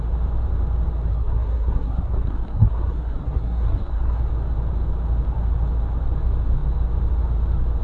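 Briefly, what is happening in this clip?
Steady drone of a vehicle driving on a wet highway in rain, heard from inside the cab: engine and tyre noise on the wet road.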